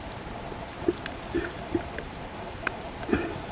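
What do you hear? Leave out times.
Underwater ambience of a shallow coral reef flat picked up by a camera on the bottom.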